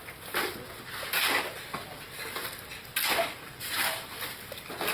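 Shovels scraping and scooping through cement mix and gravel on a hard slab, with a rough scrape every second or so.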